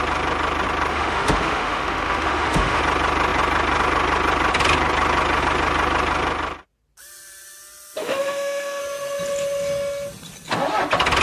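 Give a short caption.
A motor running steadily with a constant whine.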